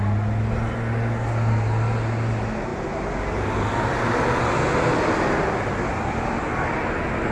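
Vehicle engines running and road traffic noise, with a low steady engine hum through the first three seconds.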